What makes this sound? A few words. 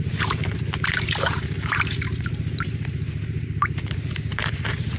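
stones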